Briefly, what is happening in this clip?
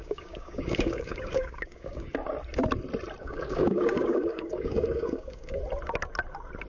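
Heavy splashing as a net full of thrashing bigeye scad is hauled up at the surface beside an outrigger boat's hull.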